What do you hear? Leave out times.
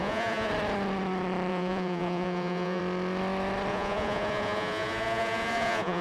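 Onboard sound of a Formula Ford race car's four-cylinder engine at racing speed, its pitch climbing steadily and breaking off several times at gear changes.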